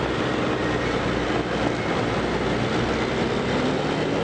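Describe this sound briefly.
Heavy diesel truck engines running and revving up and down as trucks drive off a ferry barge up the loading ramp, the engine pitch rising and falling with the throttle.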